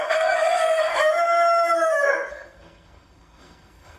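Rooster crowing once, loud and close, a single long cock-a-doodle-doo of about two and a half seconds that starts abruptly and fades out.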